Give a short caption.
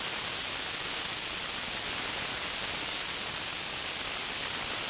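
Steady, loud rushing hiss of airflow over a camera mounted outside a high-wing light aircraft in flight. It is an even hiss, brightest at the top end, with no engine note coming through.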